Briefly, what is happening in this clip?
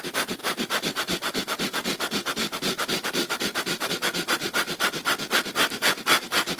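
Breath of fire: fast, forceful breathing in and out through the nose in an even, unbroken rhythm.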